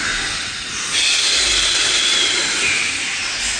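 A group of people breathing audibly in a breathwork session: a long hissing breath swells in about half a second in and lasts over two seconds, with the next one starting near the end.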